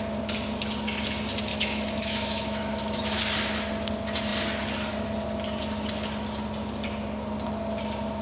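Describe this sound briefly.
Gentoo penguins pecking and nudging a hard plastic toy on a snowy floor.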